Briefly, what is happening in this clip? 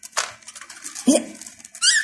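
Budgerigars pecking at seed in a cage, making light, irregular clicks.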